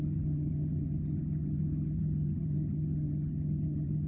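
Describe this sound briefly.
Can-Am Ryker Rally's Rotax 900 ACE three-cylinder engine idling steadily through an aftermarket exhaust.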